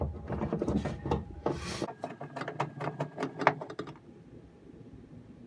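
Busy clicking and rattling of hands handling wiring cables and small parts, which stops about three and a half seconds in and leaves faint room tone.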